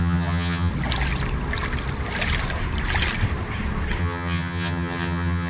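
Wind rumbling on the microphone, with soft footsteps crunching on gravel about once a second.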